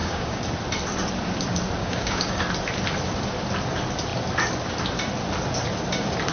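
Raindrops falling, heard as irregular sharp ticks and drips, several a second, over a steady low hiss of rain.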